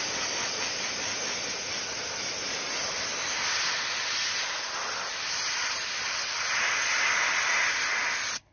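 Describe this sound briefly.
Compressed-air soda blaster spraying bicarbonate soda onto a motorcycle's aluminium frame and engine cases.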